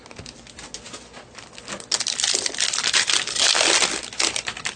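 Plastic wrapping crinkling and tearing in quick bursts, starting about two seconds in and loudest near the four-second mark.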